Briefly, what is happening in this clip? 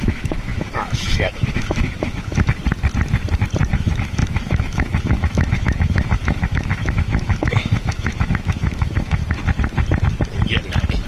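Spinning reel being cranked steadily to wind in line, its gearing giving a rapid, even clicking over a low handling rumble close to the microphone.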